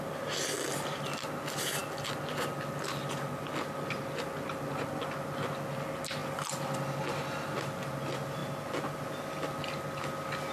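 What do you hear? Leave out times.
Close-miked eating: scattered bites and crunches with chewing in between.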